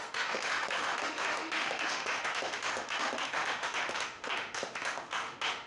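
Audience applauding at the end of a performed poem. The clapping starts right away, builds to a dense peak within about a second, then thins to scattered claps near the end.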